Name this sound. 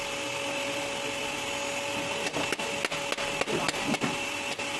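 electric motor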